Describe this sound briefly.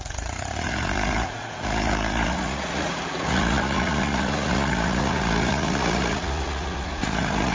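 Mahindra 275 DI tractor's three-cylinder diesel engine idling.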